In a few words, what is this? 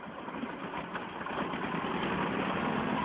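tractor engine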